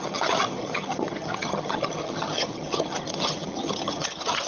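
Cardboard trading-card blaster box being worked open by hand: scattered small ticks, scrapes and crinkles of cardboard and card-pack wrappers, getting busier about four seconds in.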